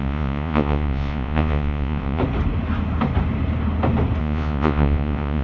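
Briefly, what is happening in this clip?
Kanto Railway KiHa 2000 diesel railcar running along the line, heard from the front of the cabin: a steady low engine drone with the wheels clicking over rail joints.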